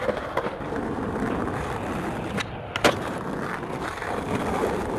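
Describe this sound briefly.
Skateboard wheels rolling over rough concrete and asphalt, swelling and fading, with sharp clacks of the board striking the ground about half a dozen times.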